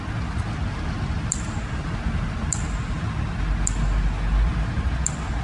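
Four sharp plastic clicks, about a second apart, as fuel injector harness connectors are snapped onto the injectors and their locking tabs pressed home, over a low, soft rumble of wiring being handled.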